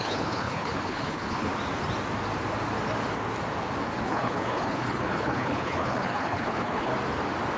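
Steady outdoor background noise with a low hum, like distant traffic. Faint high bird chirps come in the first second or so and again weakly mid-way.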